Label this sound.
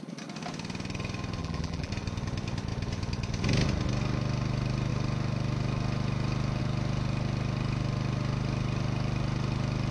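generator engine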